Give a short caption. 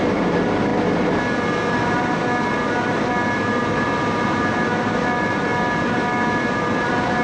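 Schiess PBC130 CNC table-type boring and milling machine running.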